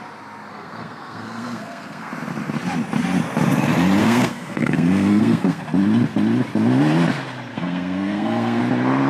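Rally car's engine at full throttle passing close on a gravel stage, loudest as it goes by with a burst of tyre and gravel noise, then its pitch climbing and breaking off several times in quick succession as it changes up through the gears. Near the end a second rally car is heard coming up and accelerating.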